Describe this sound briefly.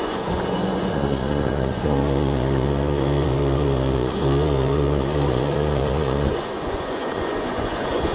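Peugeot 103 moped's 50 cc two-stroke engine running under way, its pitch stepping up and down with the throttle.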